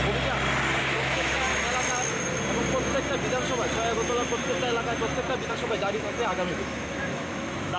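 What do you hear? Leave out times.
A man talking over road traffic.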